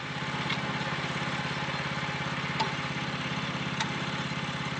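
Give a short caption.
Norwood LumberMate LM29 portable bandsaw mill's engine running at a steady speed, with a few short knocks and clatters scattered through as the sawhead and log are worked.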